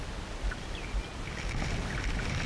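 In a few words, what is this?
canoe paddling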